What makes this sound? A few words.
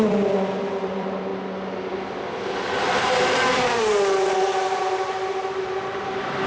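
race car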